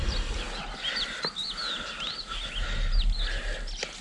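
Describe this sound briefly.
Hoof knife paring a horse's hoof.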